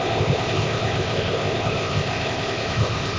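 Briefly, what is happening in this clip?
The four-cylinder diesel engine of a Kubota DC-70 combine harvester running steadily, heard up close. The owner listens to it for an unusual sound because it blows black smoke and loses power, a fault he suspects lies in the fuel injection pump.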